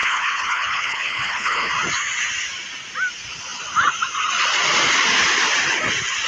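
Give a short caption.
Steady hiss of surf and wind on a beach.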